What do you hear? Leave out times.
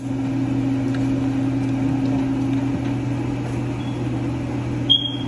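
Steady low electric hum of a running kitchen appliance motor over a faint hiss, with a few short sharp clicks of utensils against an aluminium pot.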